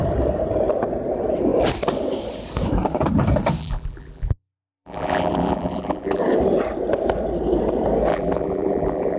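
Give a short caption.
Skateboard wheels rolling fast over pavement.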